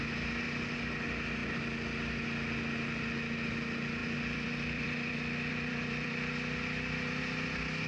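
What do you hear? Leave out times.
Yamaha R1 motorcycle's inline-four engine running steadily under way.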